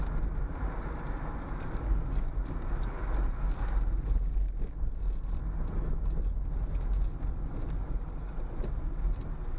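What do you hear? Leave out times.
Steady road and engine noise heard from inside a moving car, with a strong deep rumble.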